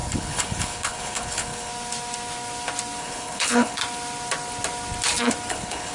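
High-voltage arcing from a microwave-oven-transformer-powered high-voltage pencil at about two thousand volts, sparking onto a phone: irregular sharp snaps and crackles, the loudest about three and a half and five seconds in, over a steady electrical hum.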